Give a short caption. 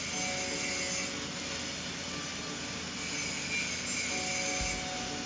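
Stick (SMAW) welding arc crackling steadily as the electrode burns along a pipe joint.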